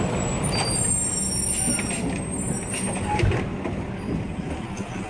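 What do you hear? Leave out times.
Automated side-loader garbage truck driving up and braking to a stop, its engine running with a steady low hum.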